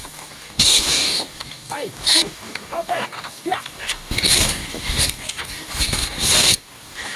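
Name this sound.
flag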